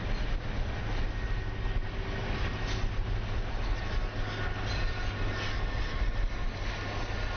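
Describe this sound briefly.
Long freight train of covered grain hoppers rolling past at close range, steady wheel noise and clickety-clack over the rail joints.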